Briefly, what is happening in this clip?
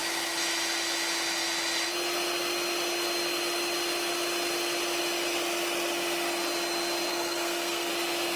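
Belt sander running at full speed with a steady whine while a wooden band saw wheel spins against its moving belt, sanding a slight crown onto the wheel's rim. The tone of the whine shifts abruptly a few times.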